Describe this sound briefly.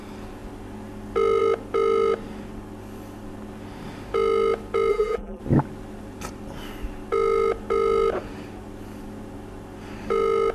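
Telephone ringback tone.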